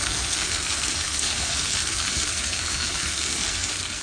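Pizza baking in a hot oven: a faint, steady sizzling hiss over a low hum.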